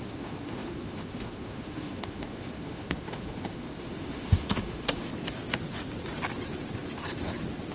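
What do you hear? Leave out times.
Puppy scrabbling with its claws at the wall beside it and shuffling on towels: scattered light scratches and rustles.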